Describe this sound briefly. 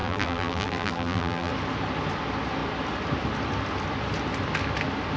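Steady hiss-like background noise, with faint small clicks and smacks of someone chewing food close to the microphone.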